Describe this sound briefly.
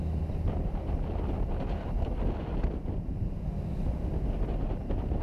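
Heavy wind buffeting the camera's microphone on a boat's open bow, over a steady low hum from the boat and the wash of the sea.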